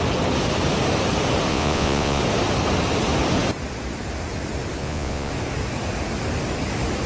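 Steady, even rushing noise with no distinct events, which drops abruptly to a softer level about three seconds in.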